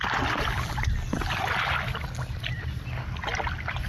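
A large blue catfish thrashing at the surface of shallow water, splashing in two bursts: one just after the start and a longer one around two seconds in, over a low steady rumble.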